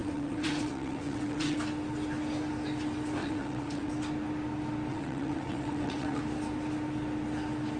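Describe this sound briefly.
Diesel railcar running as it pulls away from a station.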